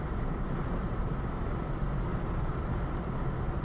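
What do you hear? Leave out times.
Steady road noise inside a car cruising at about 60 mph: a low rumble of tyres and engine that holds an even level throughout.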